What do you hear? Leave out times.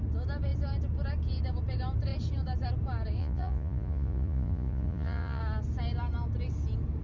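Steady low rumble of a car driving on a highway, heard from inside the cabin: tyre and engine noise.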